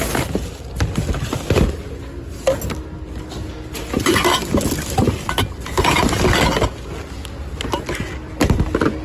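Plastic bags and fabric rustling in irregular bursts as thrifted items are shifted around, with a few sharp knocks of hard objects bumping together.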